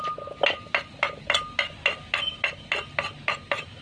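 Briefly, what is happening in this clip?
Steel spoon and wooden pestle clinking and scraping in a clay mortar as the pounded fish and chili mixture is worked.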